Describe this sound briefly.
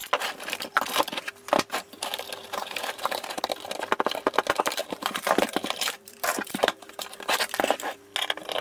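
Metal parts and small screws clicking, clinking and rattling, densely and unevenly, as a metal avionics GPS unit's chassis is taken apart by hand.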